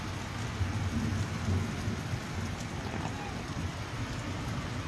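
Heavy rain falling steadily on rooftops, an even hiss with a low rumble underneath.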